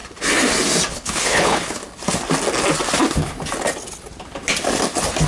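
Polystyrene foam packing pieces being pulled apart and lifted off plastic-wrapped speakers: stretches of foam rubbing and scraping with several light knocks.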